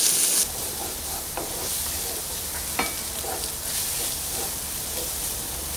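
Fried rice sizzling in a non-stick frying pan while a wooden spatula stirs and scrapes through it, with a few light knocks of the spatula on the pan. The sizzling is louder for the first half second or so, then drops.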